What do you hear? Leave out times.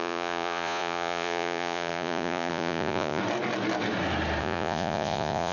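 Monster truck's V8 engine revving hard over and over, its pitch rising and falling in repeated surges as the truck is thrashed around a dirt track.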